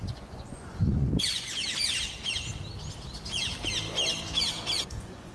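Common kingfisher calling: a rapid run of shrill, high, down-slurred whistles lasting about three and a half seconds. The run starts just after a low thud.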